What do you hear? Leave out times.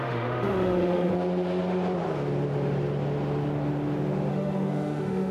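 Racing cars' engines pulling hard on the circuit, several cars in turn, the engine note climbing with the revs and dropping in steps at the gear changes.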